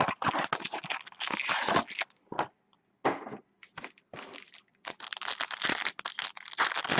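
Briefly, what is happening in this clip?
Foil wrappers of trading-card packs crinkling and tearing as they are opened by hand, in crackly bursts with short pauses between.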